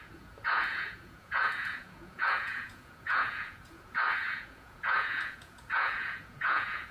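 Simulated steam-locomotive exhaust chuffs from an ESU LokSound V4.0 sound decoder in a Märklin H0 BR 81 model locomotive as it pulls away slowly. The beats are short, evenly spaced puffs about one a second, coming slightly faster near the end.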